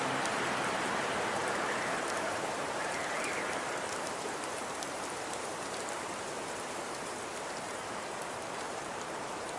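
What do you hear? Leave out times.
Steady rain falling, with fine drop ticks through the hiss.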